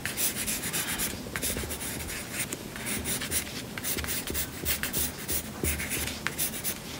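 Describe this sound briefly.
Pencil sketching on paper: soft, quick scratching strokes, short and irregular, one after another.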